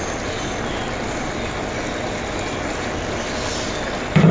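Potato curry simmering in a steel pot, giving a steady sizzling hiss. A brief louder sound comes near the end.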